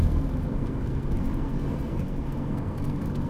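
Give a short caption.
Dennis Trident double-decker bus's diesel engine, heard from inside the bus, pulling hard.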